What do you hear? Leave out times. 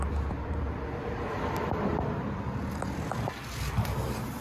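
Yamaha Tracer 700's parallel-twin engine idling steadily, its low hum rising and falling slightly.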